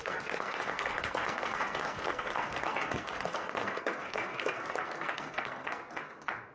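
Audience and panelists applauding: dense, steady clapping that dies away near the end.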